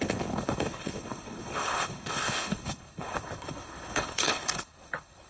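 Thick foam exercise mat being rolled up by hand on carpet: rubbing and rustling of the foam with a few sharp clicks, and a short loud scrape about four seconds in. The handling stops about four and a half seconds in.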